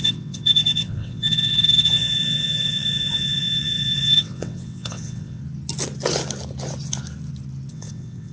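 Handheld metal-detecting pinpointer buzzing as it is worked through the soil of a dug hole: two short buzzes, then a steady high buzz for nearly three seconds as it sits on the buried target. After it stops, soft scrapes and crunches of dirt being worked by hand.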